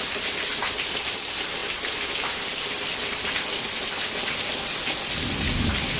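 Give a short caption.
Steady rain falling and pattering on roofs and walls.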